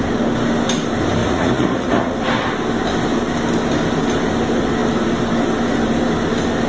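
Diced skirt steak sizzling on a flat-top griddle while a metal utensil chops and scrapes it, with a couple of sharp metal clicks on the plate about a second and a half and two seconds in, over a steady low hum.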